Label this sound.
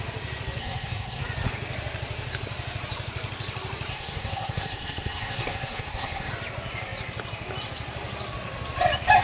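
rooster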